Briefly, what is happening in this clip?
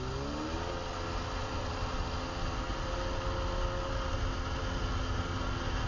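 Sea-Doo jet ski's two-stroke Rotax twin-cylinder engine running under way.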